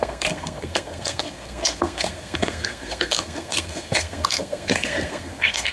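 Close-miked chewing and biting of soft cream-filled donuts: irregular short mouth clicks and smacks, about three or four a second.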